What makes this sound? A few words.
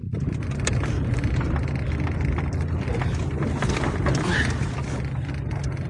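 vehicle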